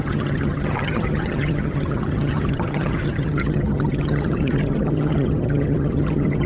Soft waves on the beach at night at Chez Nono. High tide. In the distance the sound of the waves of the open pacific breaking on the outer reef. in the beginning and in the middle of the recording the grating calls of Brown Noddys can be heard, a species of tern.Recorded with a Sound Devices 702 field recorder and a modified Crown - SASS setup incorporating two Sennheiser mkh 20 microphones. Dummy head microphone facing seaward.